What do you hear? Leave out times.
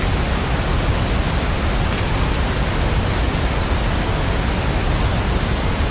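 Heavy rain as a steady, even hiss, with no separate drops or thunder.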